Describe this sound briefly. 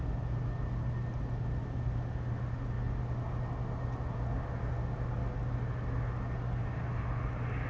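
Steady low hum and noise of city background at an outdoor nest-cam microphone.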